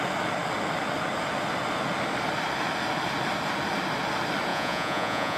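Handheld gas torch burning with a steady hiss, its flame warming a heat-shrink wire connector so that it shrinks.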